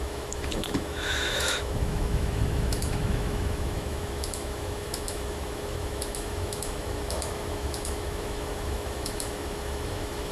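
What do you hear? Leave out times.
Computer mouse clicking: a dozen or so sharp, irregularly spaced clicks over a faint steady hum.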